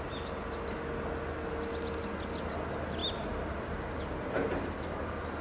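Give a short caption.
Many wild birds chirping and singing.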